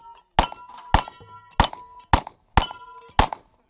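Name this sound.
gunshots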